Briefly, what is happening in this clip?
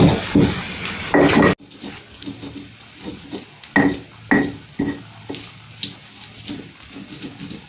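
Stone pestle (ulekan) grinding and crushing wet spice paste on a stone mortar (cobek): irregular knocks and scrapes of stone on stone.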